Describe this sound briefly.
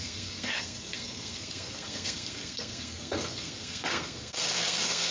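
Wooden spoon stirring chopped tomatoes in hot oil and masala in a nonstick pan, scraping and knocking against the pan at irregular intervals over a faint sizzle.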